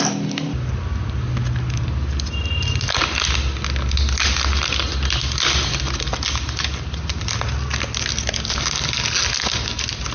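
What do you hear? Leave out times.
Hands handling glossy slime and a small plastic bag over a tub: irregular crinkling with sticky crackles and pops, coming in bursts.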